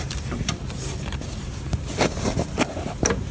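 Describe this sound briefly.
Scattered light clicks and brief rustles of handling, over a faint steady low hum.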